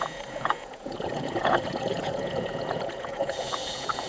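Underwater sound on a scuba dive: a steady bubbling, crackling water noise, with a brighter hiss for about a second starting three and a half seconds in, typical of a diver's exhaled regulator bubbles.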